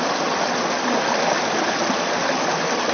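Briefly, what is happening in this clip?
Small mountain creek running over rocks.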